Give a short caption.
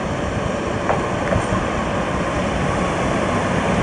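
JR Kyushu DE10 diesel-hydraulic locomotive and its V12 diesel engine approaching and passing close by at low speed.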